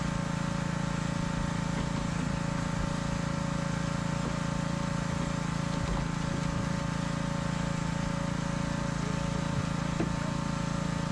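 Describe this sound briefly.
An engine running steadily at one constant speed, a continuous drone that holds the same pitch throughout.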